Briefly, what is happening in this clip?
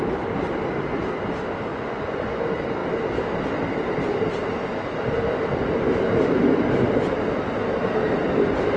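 Amtrak Northeast Regional's stainless-steel Amfleet passenger cars rolling past on the rails: a steady rumble, with scattered clicks of the wheels over rail joints.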